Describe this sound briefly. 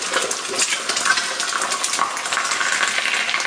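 Eggs frying in hot oil in a wok: a steady sizzle with many small crackles and pops.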